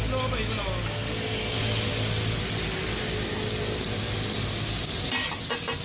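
Mutton keema sizzling in oil on a large iron tawa griddle, over a steady low hum. Near the end, metal spatulas start striking the griddle in quick clanks: the chopping that gives takatak its name.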